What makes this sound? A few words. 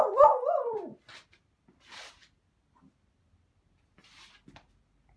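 dog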